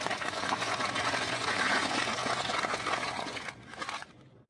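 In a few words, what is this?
crackers crushing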